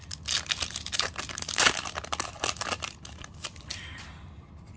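Yu-Gi-Oh! booster pack wrapper being torn open and crinkled by hand: a dense run of sharp crackles that dies down about four seconds in.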